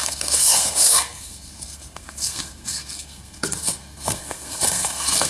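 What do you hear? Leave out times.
Unboxing packaging being handled: a clear plastic accessory bag crinkling and the cardboard box and tray rustling in irregular bursts, with a few sharp clicks.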